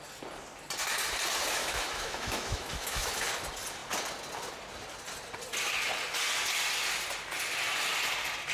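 Scuffling, scraping and clattering in loud, unpitched bursts, with a few dull knocks about two seconds in, while a stray dog struggles to get away as it is caught.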